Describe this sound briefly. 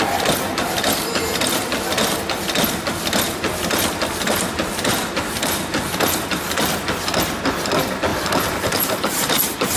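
Power hacksaw running, its blade stroking back and forth through a steel round bar with a regular clack on each stroke.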